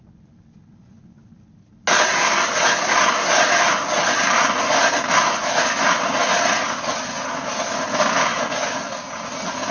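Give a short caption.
Hand-crank ice auger drilling a fishing hole through lake ice.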